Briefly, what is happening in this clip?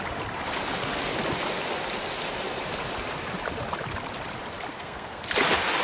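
Sea water washing and surging steadily.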